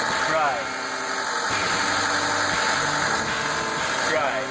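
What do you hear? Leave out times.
A 2000 Honda Civic's four-cylinder engine idling steadily after its fuel filter has been replaced and the fuel pump fuse refitted. The engine sounds a lot better.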